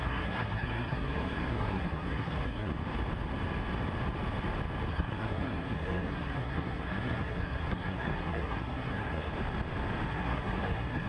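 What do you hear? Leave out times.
BMW R1200GS LC motorcycle being ridden, its boxer-twin engine running steadily under a loud, even rush of noise.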